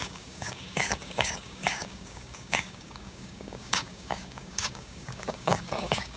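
A cat licking and smacking at a catnip ball on a stick, making short wet clicks about once or twice a second, irregular and loudest near the end.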